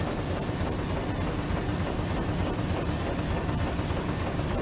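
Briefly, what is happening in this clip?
Steady machinery noise and hiss of a printing hall, with a faint steady whine and occasional small ticks.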